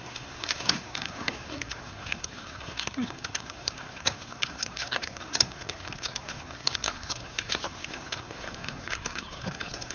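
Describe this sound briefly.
Several people biting and chewing crispy fried chicken feet: many quick, irregular crunches and clicks.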